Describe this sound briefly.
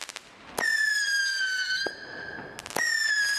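Rubro 'Lost Soul' whistling cake firing its shots one after another.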